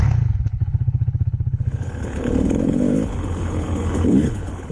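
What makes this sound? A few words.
motorcycle engine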